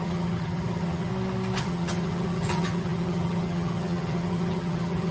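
A steady electric motor hum, with a few brief sharp clicks about one and a half to two and a half seconds in.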